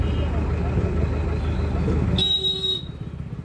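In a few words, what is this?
vehicle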